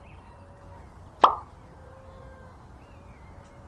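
A plastic toy hippopotamus set down in a metal toy trailer's tray: a single sharp tap with a short ring, about one and a half seconds in.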